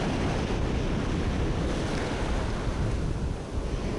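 Ocean surf breaking and washing around the legs in the shallows, loud and continuous, with wind buffeting the microphone.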